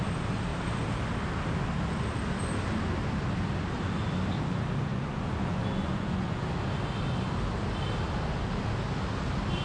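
Steady traffic noise from a busy city road, a continuous low rumble.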